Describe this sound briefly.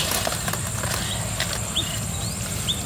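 Scattered clicks and taps of fish and net being handled on a plastic tarp.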